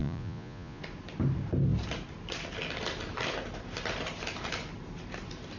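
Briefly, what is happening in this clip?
Clicks, knocks and rustling from small objects being handled, such as a leather pouch.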